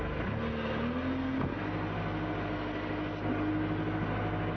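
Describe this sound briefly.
Engine of a tractor loader used to tip horse manure into a convertible, running steadily.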